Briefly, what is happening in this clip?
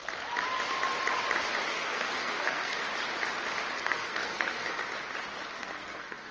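Audience applauding.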